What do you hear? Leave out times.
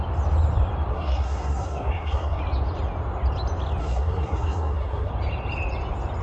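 Birds chirping over a steady low rumble of wind on the microphone.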